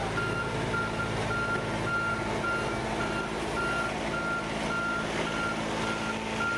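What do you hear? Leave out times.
A backup alarm on heavy track-construction machinery beeping over and over at an even rate, over the steady running of the machines' engines.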